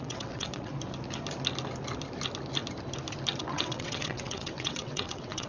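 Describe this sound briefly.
A small dog licking at the nozzle of a drinking bottle clipped to a wire pen, giving rapid, irregular clicking over a low steady hum.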